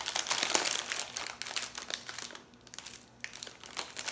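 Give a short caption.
Plastic candy packaging crinkling and rustling as it is handled and pushed into a plastic basket, with a few light knocks.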